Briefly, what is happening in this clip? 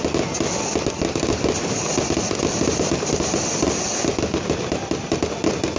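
Aerial fireworks display.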